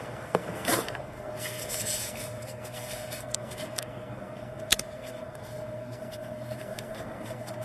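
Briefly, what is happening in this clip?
Room noise: a steady mid-pitched hum, with scattered clicks, knocks and scrapes.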